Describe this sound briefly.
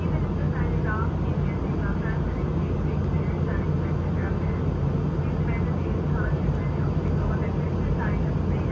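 Steady cabin drone of a Boeing 717-200 in flight: its rear-mounted Rolls-Royce BR715 turbofans and the air rushing past, with indistinct passenger chatter underneath.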